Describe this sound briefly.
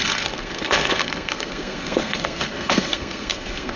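Crinkling and rustling of something being handled.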